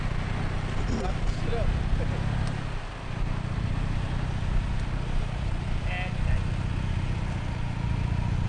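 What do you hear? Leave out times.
2017 Toyota Tacoma's engine idling steadily as the truck crawls along in four-low first gear on 5.29 gears.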